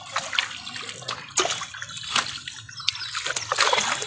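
Water splashing and sloshing in a net pen crowded with live fish, as the fish thrash and hands scoop among them. The sound is a busy, irregular patter of small sharp splashes.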